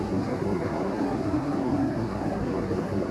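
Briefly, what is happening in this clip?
Passenger ship's engines running with a steady low drone as the ship gets under way, with wind noise on the microphone.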